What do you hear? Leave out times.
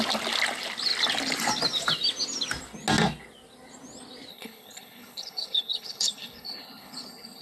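Water poured from a plastic canister into a plastic basin.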